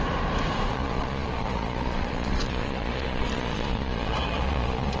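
Steady rumble of road traffic, with a few faint ticks partway through.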